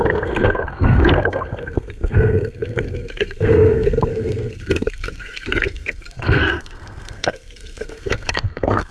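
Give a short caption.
Muffled underwater sound from a diver's camera: water gurgling and sloshing in uneven swells, with scattered clicks, knocks and scrapes against the housing.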